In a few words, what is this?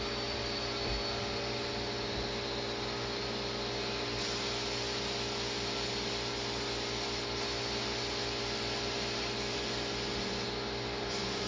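spray gun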